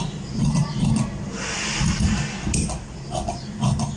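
Large steel tailor's shears cutting through net fabric and lining on a table, a series of snips and blade crunches at an uneven pace.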